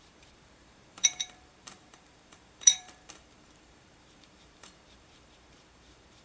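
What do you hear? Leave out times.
Paintbrush clinking against a ceramic palette plate while picking up paint.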